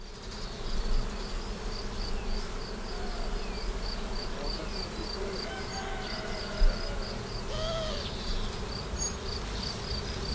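Crickets chirping faintly and steadily, about three short high chirps a second, in quiet garden ambience, with a brief gliding call about eight seconds in.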